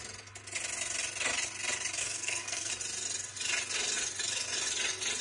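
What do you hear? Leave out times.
Hand-held turning gouge cutting a spinning wooden spindle on a small wood lathe, a continuous scraping hiss of the cut over the lathe motor's steady hum.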